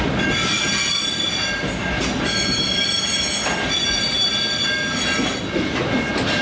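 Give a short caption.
Container freight wagons rolling past on the rails.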